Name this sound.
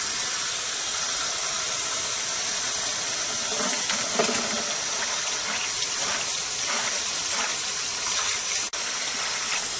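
water tap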